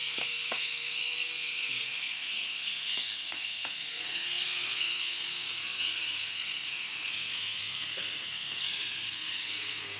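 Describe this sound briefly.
A steady, high rattling buzz with a lower tone that slowly wavers up and down, of unclear source. Scattered sharp clicks come from hand tools and copper winding wire being cut and worked out of an old water-pump motor's stator.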